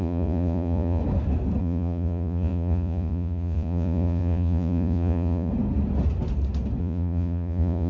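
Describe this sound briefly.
A train running on the line: a steady, loud, low rumble with a few faint clicks.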